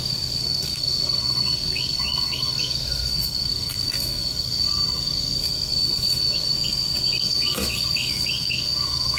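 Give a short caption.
Fresh cassava roots being snapped from their stems and dropped into a woven basket: a few sharp knocks and snaps.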